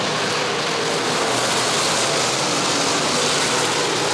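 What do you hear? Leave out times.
Several IMCA Modified dirt-track race cars' V8 engines running at racing speed, their pitch rising and falling as they go through the turns.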